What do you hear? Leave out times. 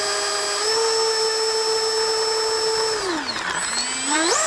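Electric motor and propeller of a radio-controlled model plane whining at changing throttle.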